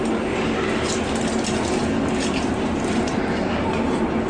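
Soft wet taps and squelches of boiled pumpkin chunks being handled and dropped into a steel mixer-grinder jar, over a steady low background hum.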